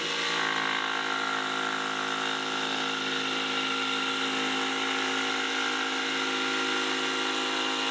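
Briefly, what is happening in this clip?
Ridgid Octane 18V brushless cordless jigsaw cutting 3/4-inch birch plywood with its orbital action set to 0 for a clean cut, running steadily throughout, with a vacuum drawing dust through a hose on the saw's dust port.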